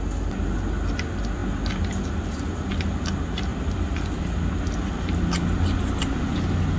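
Small metal spoon stirring a thick, wet spice paste in a tiny glass bowl, with faint irregular clicks and taps of the spoon against the glass, over a steady low hum.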